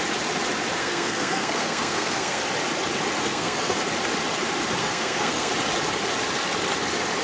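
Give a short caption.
Muddy floodwater rushing across a road and churning around tree trunks: a steady, unbroken rush of water.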